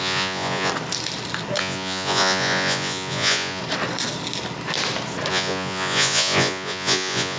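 A cardboard shipping box being opened by hand: packing tape peeled and torn from the top, with irregular crackling and sharp clicks of cardboard and tape.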